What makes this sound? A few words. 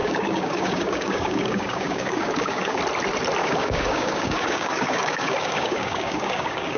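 stream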